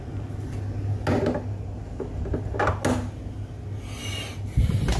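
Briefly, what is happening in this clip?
Espresso tamper and portafilter being handled after tamping.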